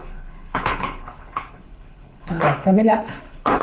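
Metal clinks and knocks as a metal strap hinge and its screws are handled and worked against a PVC door: a few sharp separate strikes, one at the start, a couple about a second in, and the loudest near the end.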